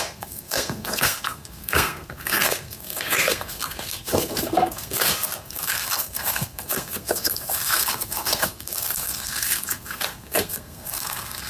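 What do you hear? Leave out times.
Glossy slime being squeezed, pulled and kneaded by hand, giving irregular sticky crackles and pops as air pockets burst. The pops come in bursts with short pauses.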